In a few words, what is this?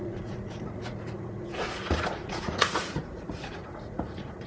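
book pages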